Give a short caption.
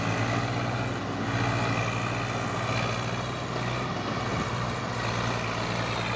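Swaraj 744 FE tractor's three-cylinder diesel engine working under load, pulling a heavily loaded trolley.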